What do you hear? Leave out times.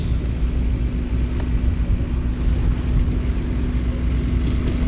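Ford medium-duty high-rail truck running along the rails.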